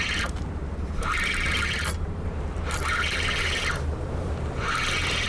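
A fishing reel cranked in three spurts with short pauses between them, a fine ticking whir each time, as a hooked fish is reeled in. A steady low rumble runs underneath.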